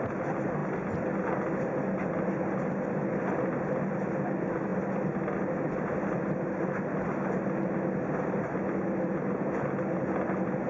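Steady cabin noise of an Airbus A320 taxiing after landing: a constant engine drone at idle with a low hum.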